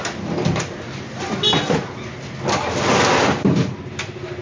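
Whole pomfret being picked out of a crate and tossed one by one into plastic crates, landing as a series of irregular thuds and slaps, with a longer rustle of fish being shuffled by gloved hands about three seconds in.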